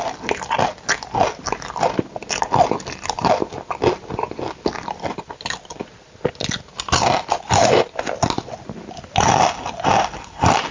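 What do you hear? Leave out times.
Close-miked crunchy bites and chewing of okra, a quick irregular run of sharp crunches with short pauses.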